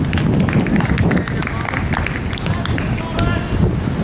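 Outdoor football-pitch sound: a low, uneven rumble of wind on the camera microphone, with distant shouting voices and a run of short, sharp knocks.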